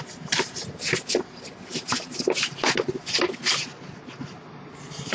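A light being adjusted by hand: a quick run of irregular clicks and rattles, with a few more near the end.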